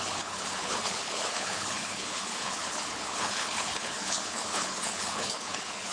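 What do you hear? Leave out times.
GX-E-CS2 portable 12-volt high-pressure air compressor (HPA pump) running with a steady mechanical drone and hum, its motor and small cooling fans going without pause.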